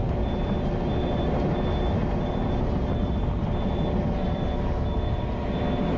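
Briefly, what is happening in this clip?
Yanmar mini excavator's diesel engine running steadily with its hydraulics working as the bucket and thumb drag a log along a pond bank.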